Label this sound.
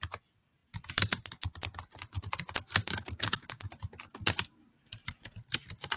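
keyboard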